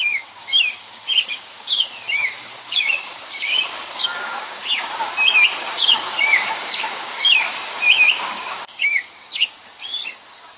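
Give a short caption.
American robin singing.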